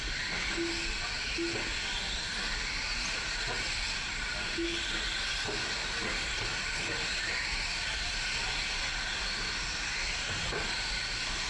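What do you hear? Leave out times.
Battery-electric 4WD short-course RC trucks racing on a dirt track: a steady hiss and whine from the motors and tyres, with occasional knocks as trucks land or hit the track pipes.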